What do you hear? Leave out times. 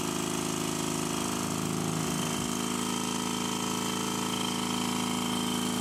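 Stuart No. 10V single-cylinder vertical model steam engine running fast on compressed air, a steady, even machine sound at constant speed. It runs smoothly, its tight spot at the bottom of the stroke cured by shimming the main bearings and levelling the crankshaft.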